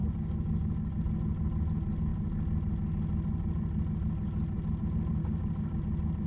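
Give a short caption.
Boat motor running steadily at a constant speed, an even hum with no change in pitch.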